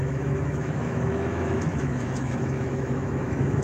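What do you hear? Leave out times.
Car engine pulling away and accelerating, heard from inside the cabin.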